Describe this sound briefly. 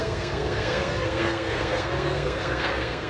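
A field of dirt-track super late model race cars running laps, their V8 engines making a continuous loud drone whose pitch wavers up and down as the cars go around the track.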